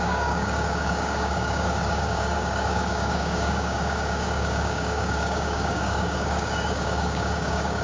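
Diesel engine of a Kubota DC-105X rice combine harvester running steadily and evenly, with no change in speed.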